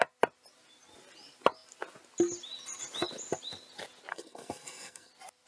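Hammer striking timber to drive tight-fitting mortise-and-tenon joints of a small wooden post-and-beam frame home. Two quick blows at the start and one about one and a half seconds in, then softer knocks and shuffling of wood as a beam is set in place, and a quick run of three blows near the end. Birds chirp in the background.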